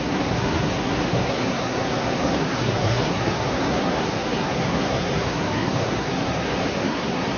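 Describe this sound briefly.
Muddy floodwater rushing down a swollen river, a steady, even rush of turbulent water breaking over standing waves.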